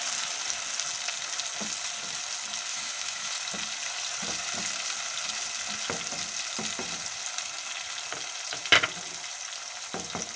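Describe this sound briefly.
Onions and tomatoes sizzling in hot oil in a kadai, stirred with a plastic slotted spatula that knocks against the pan a few times.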